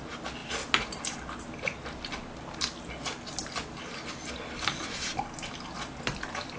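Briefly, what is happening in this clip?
Close eating sounds of mala tang, a spicy noodle soup.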